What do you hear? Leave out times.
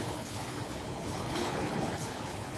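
Industrial bakery dough-loading lines running: a loud, steady mechanical din of conveyor belts and electric gear motors with a constant hum and small irregular knocks.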